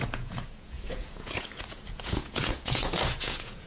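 Deck of oracle message cards being shuffled by hand: a run of quick papery clicks and flicks, loudest and densest in the second half.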